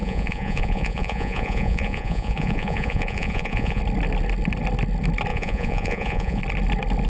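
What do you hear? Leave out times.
Steady loud rumble of wind buffeting and rattling on a mountain-bike-mounted action camera as the bike rolls down a rough, rocky dirt track.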